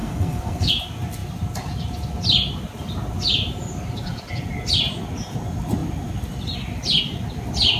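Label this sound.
bird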